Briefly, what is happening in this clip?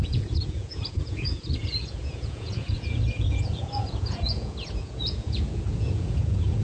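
Small birds chirping and calling in quick, overlapping high notes, over a low, uneven rumble.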